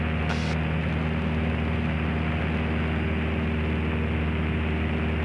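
Cessna 152's four-cylinder Lycoming engine and propeller droning steadily in flight, heard inside the cabin with a constant rush of airflow.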